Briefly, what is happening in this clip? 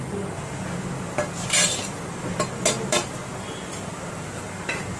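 Metal spatula scraping and clinking against a black iron tawa as toasted bread omelets are lifted off it.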